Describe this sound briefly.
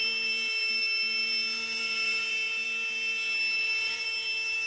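1325 four-axis CNC router's spindle whining at a high, steady pitch as its bit cuts along the edge of a curved plywood chair back.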